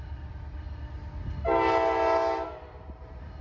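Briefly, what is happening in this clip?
Norfolk Southern GE diesel locomotive's multi-note air horn blowing the grade-crossing signal.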